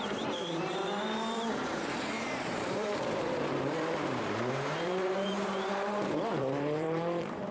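Ford Fiesta rally car's engine revving hard, climbing in pitch as it accelerates, dropping back as it slows for a bend about halfway through, then climbing again as it pulls away.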